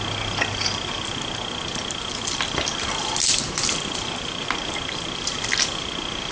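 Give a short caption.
Small wet clicks and smacks of fingers pulling meat off a cooked squirrel and of eating it.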